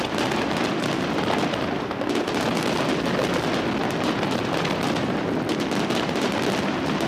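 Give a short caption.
Aerial firework shells bursting in quick succession, their bangs running together into a loud, continuous barrage with crackling.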